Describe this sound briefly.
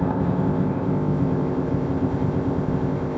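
Cabin noise of a Boeing 787-8 climbing out after takeoff, heard inside the cabin: a steady low rumble of engine and airflow noise with a faint steady whine.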